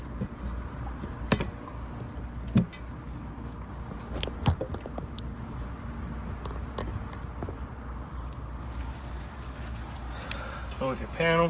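A steady low hum, with a few short sharp clicks and knocks scattered through it.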